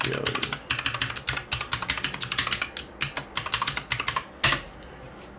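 Typing on a computer keyboard: quick runs of key clicks for about five seconds, with one harder keystroke near the end.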